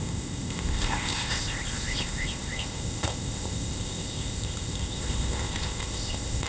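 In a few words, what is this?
fish splash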